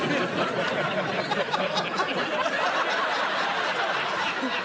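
Studio audience laughing steadily, a dense crowd laugh.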